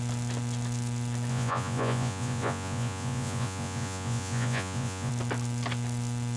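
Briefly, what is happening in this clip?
Steady electrical mains hum, with a few scattered light clicks and crackles from the SSD's plastic blister packaging being handled and opened.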